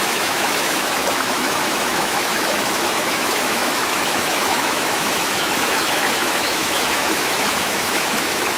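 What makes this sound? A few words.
stream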